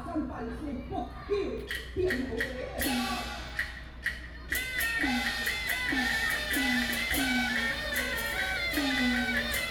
新興公園, Beitou District - Glove puppetry